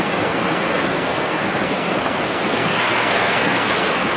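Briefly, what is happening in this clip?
Shallow, clear mountain stream running steadily over rocks.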